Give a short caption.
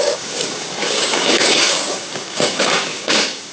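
Rustling and handling of hockey gear, with a few sharp clicks and knocks.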